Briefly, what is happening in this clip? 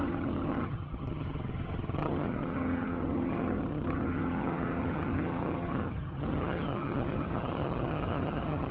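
250 cc KTM motocross bike's engine heard from the rider's helmet, its pitch rising and falling again and again as it revs up, lets off and shifts around the track.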